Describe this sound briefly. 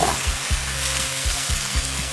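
Green beans coated in ground lentil powder sizzling in oil in a kadai and being stirred with a wooden spatula, which scrapes and knocks against the pan a few times. The steady sizzle is the dal powder frying in the oil.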